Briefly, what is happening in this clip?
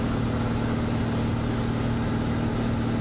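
Cessna 172's piston engine and propeller droning steadily in flight, heard from inside the cabin as a constant low hum with no change in pitch.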